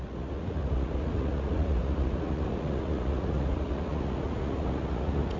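Steady rush of a mountain creek's running water.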